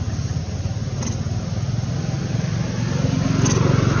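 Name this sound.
vehicle engine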